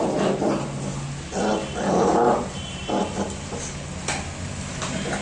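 Puppies growling at each other over a shared food bowl while eating, in two main bouts with the second, about one and a half seconds in, the loudest; the growling is food guarding.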